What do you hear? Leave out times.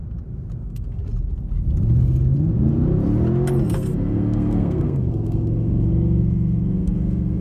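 Straight-piped 5.3-litre V8 of a 2003 Chevy Avalanche, with no exhaust after the Y-pipe, heard from inside the cab. It rumbles.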